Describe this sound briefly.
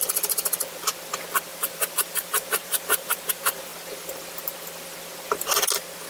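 Metal palette knife clicking and scraping on a board as it works and lifts soft decorative plaster: a run of small ticks.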